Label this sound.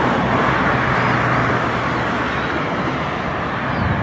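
ambient noise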